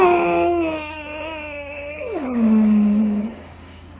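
A man's long, drawn-out vocal cry held on one pitch for about two seconds, then dropping to a lower note for about a second more.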